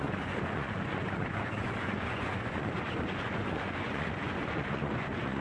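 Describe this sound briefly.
Wind buffeting the microphone of a moving Honda PCX 160 scooter, a steady rushing noise, with the scooter's engine and road noise running underneath.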